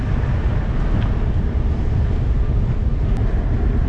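Steady, loud wind buffeting on the microphone of a camera riding along a cycle path, a constant low rumble with no break.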